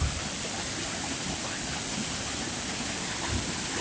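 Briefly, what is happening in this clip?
Waterfall pouring into a pool: a steady rush of falling and churning water. A few low buffets hit the microphone.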